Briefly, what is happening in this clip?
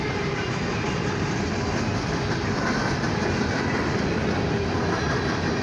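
Empty coal cars of a freight train rolling past: a steady, loud noise of steel wheels on the rails with a clickety-clack over the rail joints.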